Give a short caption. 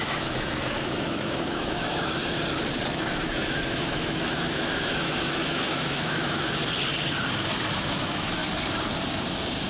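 Engines of a pack of Sodi four-stroke rental karts running as the karts race past, several engines heard at once.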